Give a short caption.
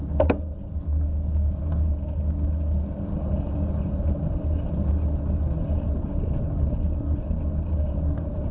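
Steady low wind-and-road rumble on a bicycle-mounted camera while riding along a wet asphalt road.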